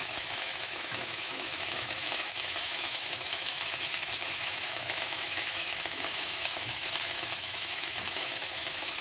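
Cornstarch-coated chicken pieces sizzling steadily in hot oil in a nonstick frying pan, with occasional light scrapes and ticks as the pieces are turned with a metal utensil.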